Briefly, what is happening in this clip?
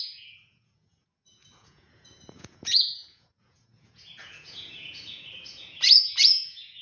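Caged male green leafbird (cucak ijo) singing: short, sharp high notes in quick clusters of two or three, repeated with brief pauses. A softer scratchy chatter comes in between phrases a few times.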